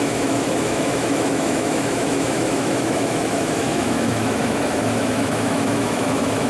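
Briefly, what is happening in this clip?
Gas burner of a steam boiler running steadily at low fire with its main flame established, the burner's blower fan giving an even drone with a low hum.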